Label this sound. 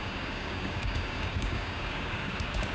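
computer keyboard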